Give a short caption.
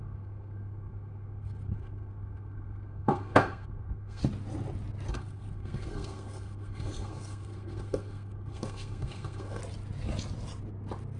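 Hand kneading and squishing a thick flour batter in a metal pot, with scattered sharp knocks against the pot.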